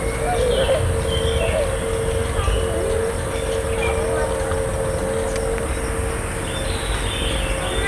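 Outdoor forest-edge ambience: a steady insect hiss and a low steady hum, with scattered short bird chirps and faint distant voices, the chirps coming more often near the end.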